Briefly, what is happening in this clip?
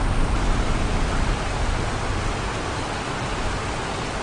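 Kamo River water rushing in a steady, even noise.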